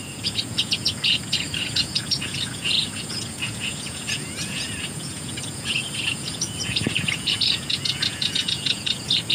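Birds chirping in quick runs of short, high calls, with a steady high-pitched insect drone underneath.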